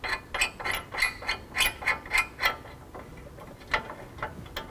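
A ratchet wrench clicking in quick, even strokes, about three to four a second, as a nut is run onto a bolt through the frame bracket. After about two and a half seconds the clicking thins out to a few faint clicks.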